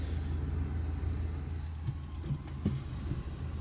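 Car engine running with a steady low hum, heard from inside the cabin, with a few light knocks about two and a half to three seconds in.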